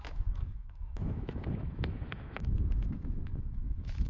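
Wind buffeting the camera microphone in a heavy low rumble, over a run of sharp footfalls and scuffs on tarmac during a parkour run-up and arm jump to a brick wall.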